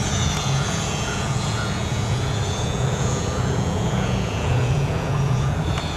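Electric motor and propeller of a two-channel RC airplane whining as it flies overhead, its high pitch drifting up and down as it passes, over a low steady hum.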